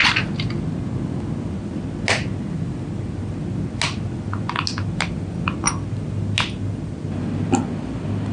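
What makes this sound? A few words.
foil wrapper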